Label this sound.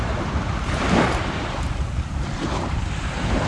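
waves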